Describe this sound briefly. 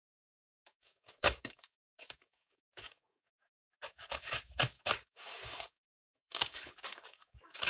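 Hobby knife slitting the packing tape of a parcel, with the tape and cardboard being torn and pulled open: irregular bursts of cutting, tearing and rustling with short silences between them.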